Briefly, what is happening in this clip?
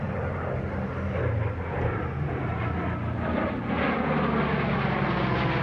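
An F/A-18F Super Hornet's jet engines and an FG-1D Corsair's radial piston engine flying past together in formation.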